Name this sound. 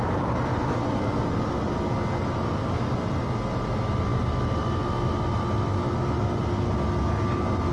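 ambient noise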